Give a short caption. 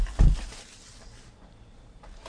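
Cardboard trading-card box being opened and handled: the lid flaps lifted and the wrapped card packs inside rustled and crinkling in irregular bursts, with a couple of louder knocks of the box against the table.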